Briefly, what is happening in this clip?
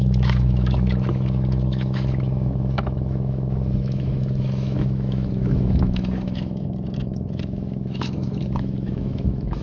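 Boat engine running steadily under way, with water splashing and rushing along the hull.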